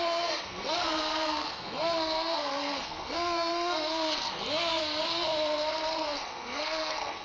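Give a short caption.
Electric drive of a radio-controlled Tamiya Blizzard tracked model whining.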